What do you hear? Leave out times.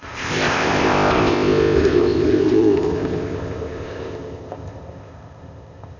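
Pickup truck pulling away and driving off on a gravel road: the engine runs hard and the tyres crunch on gravel.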